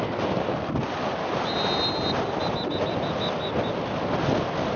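Wind buffeting an outdoor microphone, with a steady rumbling haze of noise. About two seconds in a brief high whistle tone sounds, then a quick run of short high pips.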